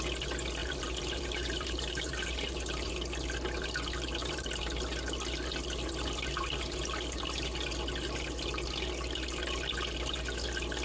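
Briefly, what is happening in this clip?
Aquarium aeration: a column of air bubbles rising from an air line and breaking at the surface, making a steady bubbling and splashing full of small crackles, with a low steady hum underneath.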